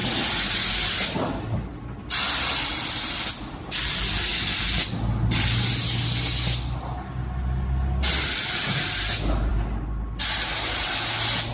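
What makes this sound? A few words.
spray gun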